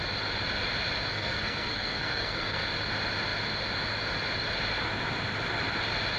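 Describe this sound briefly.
Honda Grom's small single-cylinder engine accelerating hard through the gears.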